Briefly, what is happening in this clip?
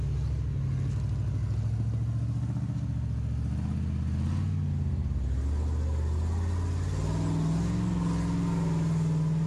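Off-road vehicle's engine running under throttle.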